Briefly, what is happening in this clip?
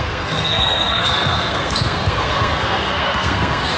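Busy indoor sports-hall ambience on hardwood courts: a constant hubbub of many voices, with balls bouncing on the floor over and over and short high squeaks now and then.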